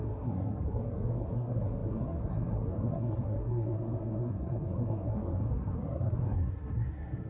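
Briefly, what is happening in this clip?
A car driving at highway speed on an interstate: a steady low rumble of tyre and road noise.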